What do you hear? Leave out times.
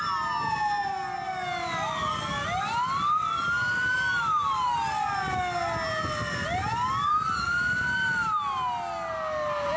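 Several emergency-vehicle sirens of a fire-brigade convoy sounding together.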